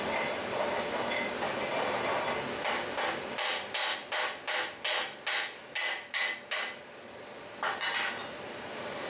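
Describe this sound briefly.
Slag being chipped off fresh stick-weld beads on steel plate with a chipping hammer.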